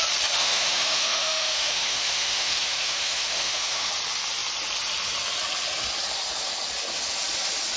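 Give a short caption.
Hot oil sizzling in a kadai over a wood fire.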